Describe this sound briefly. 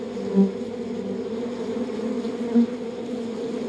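A honeybee colony buzzing in a steady, even hum around an opened wild nest, with brief louder swells now and then.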